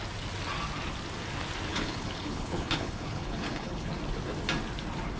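Chips frying in a pan of hot oil: a steady sizzling hiss, with a few sharp clicks about two, three and nearly five seconds in.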